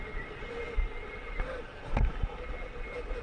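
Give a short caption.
Electric motor of a custom 3000 W, 72 V electric Puch Maxi moped whining under way on a dirt trail, its pitch rising and falling with speed, over a low rumble.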